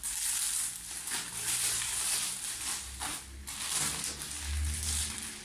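Plastic mailer bags crinkling and rustling in surges as they are picked up, pressed and slid across a table.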